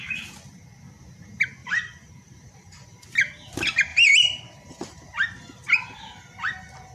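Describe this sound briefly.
Javan myna calling.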